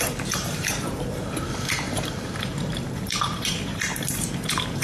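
Chewing, then fingers peeling the shell off a raw marinated shrimp: a string of sharp, irregular clicks and crackles of shell, thickest in the second half.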